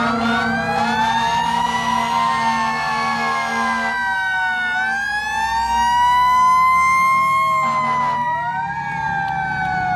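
Fire truck sirens wailing as fire engines pass. Two or more sirens overlap, each sliding slowly up and then down in pitch over several seconds.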